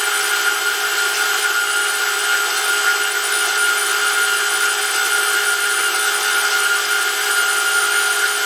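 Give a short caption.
Brushless electric motor driving a hot-oil pump test rig, running at a steady speed with an even whine and constant hum. The pump is circulating motorsport oil heated to about 84 degrees.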